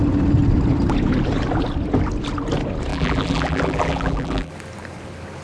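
Inflatable dinghy's outboard motor running steadily at speed, with water splashing against the hull. About four and a half seconds in it cuts to a quieter, even wash of small waves on a beach.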